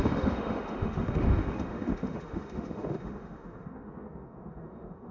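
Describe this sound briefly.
A loud thunderclap and rolling rumble.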